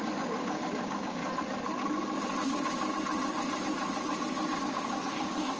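Steady mechanical drone of running oil-mill machinery, with faint voices behind it.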